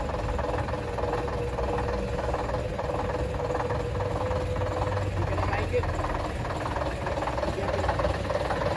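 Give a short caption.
A heavy vehicle's engine running steadily.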